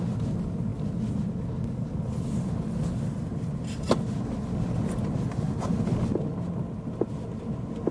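Tyres of a Rivian R1T electric pickup rolling slowly over a loose gravel trail: a steady low rumble with no engine note, and occasional sharp clicks of gravel under the tyres.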